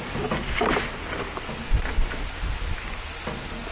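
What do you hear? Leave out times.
Close handling noises: braided vinyl hose rubbing and being worked onto a pump fitting, and a steel double-ear clamp being squeezed shut with pincers. The result is a string of irregular clicks and scrapes with a few low thumps.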